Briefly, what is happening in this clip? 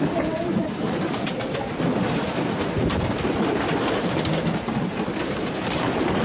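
A flock of domestic pigeons cooing continuously, many birds overlapping, with scattered short clicks among them.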